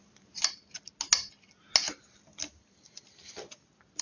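Irregular sharp metallic clicks and taps as two magnet tools snap onto and work at the steel dish spacer on a Norton Commando crankshaft's end. The spacer will not come off, held to the main bearing by oil.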